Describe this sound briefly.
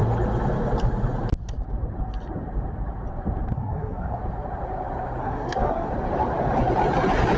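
CrossCountry Voyager diesel multiple unit running at the platform, its underfloor diesel engines giving a steady low drone with wheel and rail noise as it arrives.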